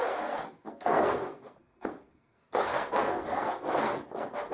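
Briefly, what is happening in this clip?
A hand rubbing and scrubbing paint over a large canvas.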